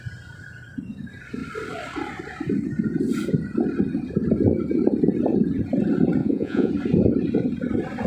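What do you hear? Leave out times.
Road and wind noise from a car driving along a street.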